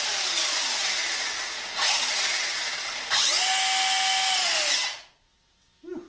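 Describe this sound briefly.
ARRMA Typhon 6S BLX RC buggy's brushless motor and four-wheel-drive drivetrain spinning the wheels in the air on a stand under throttle blips.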